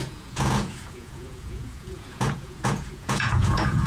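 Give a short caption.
Hand-cranked cast-metal meat grinder turning and crushing walnuts: a dense run of crunching, crackling clicks over a low rumble.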